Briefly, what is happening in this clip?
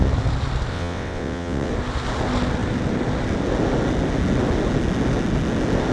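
Brushless electric outrunner motor and propeller of an RC aerobatic plane, heard from on board with air rushing past, its pitch and loudness rising and falling with the throttle.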